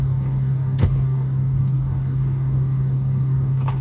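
Boeing 757-200 cabin noise: the engines drone steadily and low, heard from inside the main cabin. A thump comes about a second in and a smaller one near the end.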